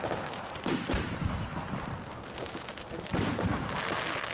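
Consumer firework battery cakes firing: several sharp bangs of shells going off, the loudest a little over three seconds in, over the continuous hiss of burning ground fountains, with a denser rush of noise near the end.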